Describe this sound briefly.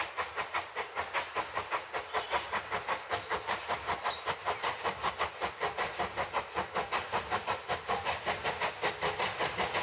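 Ex-Southern Railway West Country class three-cylinder steam locomotive 34027 'Taw Valley' approaching under steam, its exhaust beating in a quick, even rhythm that grows steadily louder as it nears.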